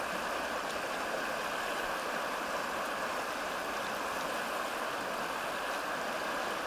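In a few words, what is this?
stream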